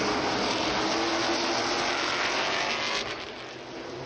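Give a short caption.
Pack of NASCAR Cup stock cars with V8 engines going past on the track, loud.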